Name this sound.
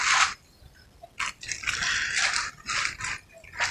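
cow chewing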